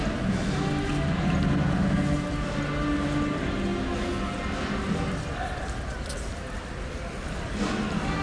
Gdańsk, Polska - IKM picnic 3
Dźwięki nagrano podczas pikniku zrealizowanego przez Instytut Kultury Miejskiej.
Nagrania dokonano z wykorzystaniem mikrofonów kontaktowych.
Poland, 11 August 2018, 14:13